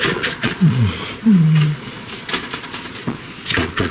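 Stiff bristle brush dabbing acrylic paint onto gessoed paper: a handful of soft, scattered taps, with two short low hums from the painter between one and two seconds in.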